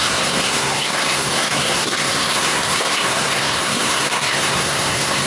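Wooden spoon stirring a thin, watery liquid soap mixture in a large plastic tub: the liquid sloshes and drips, with scattered small splashes and ticks throughout.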